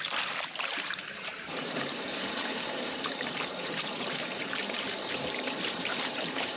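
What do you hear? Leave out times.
Water splashing and sloshing in a stock water trough as a hand sweeps and scrubs it out.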